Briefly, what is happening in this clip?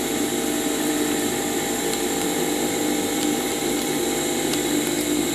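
A steady machine hum with a constant whining tone, unchanging in pitch and level.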